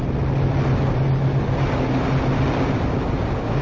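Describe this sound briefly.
Multiplex Twinstar RC airplane's electric motors and propellers running in flight, a steady low hum that fades and strengthens slightly, with wind rushing over the onboard camera's microphone.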